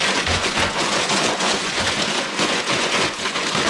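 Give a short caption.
Chocolate-and-peanut-butter-coated Rice Chex rattling and tumbling in powdered sugar inside a plastic zip-top bag as it is shaken, with the bag crinkling. This is the step that coats the cereal in sugar.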